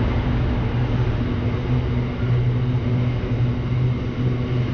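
Class 66 diesel-electric freight locomotive's two-stroke V12 engine running steadily, a constant low drone with no change in pitch.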